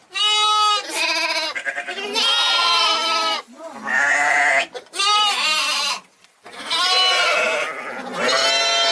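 Young sheep bleating: about seven quavering bleats in a row, each about a second long, with short gaps between them.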